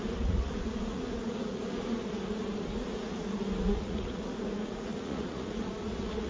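Honey bees buzzing steadily in a dense swarm-like hum at a hive entrance. A soft low thump comes about half a second in.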